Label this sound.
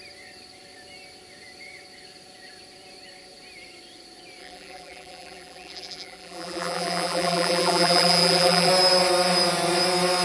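insects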